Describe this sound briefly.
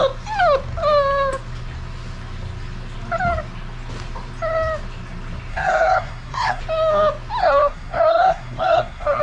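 Basset hound puppy whimpering.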